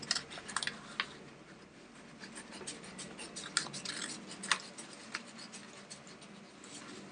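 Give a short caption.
Small scissors snipping through paper, in faint, irregular snips.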